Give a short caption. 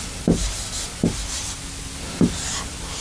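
Marker writing on a whiteboard: quiet strokes.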